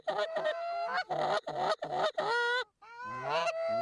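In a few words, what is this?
goose call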